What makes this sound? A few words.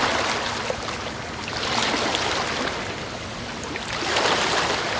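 waves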